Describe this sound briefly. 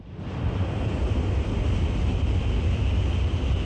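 Tokaido Shinkansen bullet train passing at speed.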